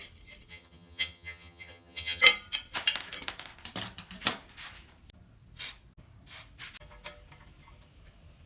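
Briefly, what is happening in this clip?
Rusty drill press table and column parts being handled and worked loose by hand.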